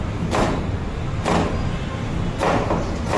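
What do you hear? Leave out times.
Chef's knife cutting a vegetable on a plastic cutting board.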